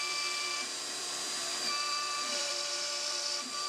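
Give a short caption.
Kronos Robotics KRMx02 CNC router milling grooves in MDF with a 1/8-inch end mill at a conservative 50 inches per minute.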